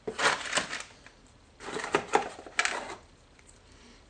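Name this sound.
packaging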